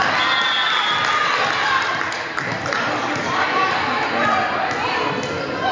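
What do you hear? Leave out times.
Indoor volleyball play: the ball struck by hands and hitting the hardwood gym floor in sharp smacks, with shouting voices of players and spectators echoing through the hall and a few short high squeaks.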